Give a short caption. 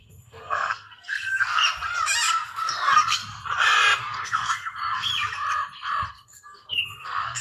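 Macaws squawking.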